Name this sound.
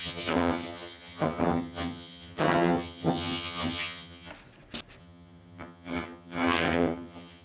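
paper trimmer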